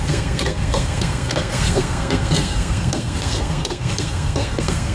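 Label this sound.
wok and ladle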